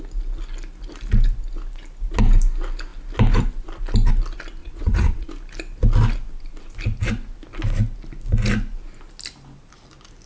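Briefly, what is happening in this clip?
A person chewing and biting bacon and fried mushrooms.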